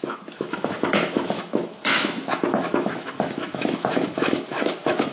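Wooden spoon vigorously beating thick choux pastry dough in a saucepan: rapid, irregular knocks and scrapes of the spoon against the pan, with two louder knocks about one and two seconds in. This is the stage where the flour is beaten into the hot water and butter until the dough is smooth. The beating stops just before the end.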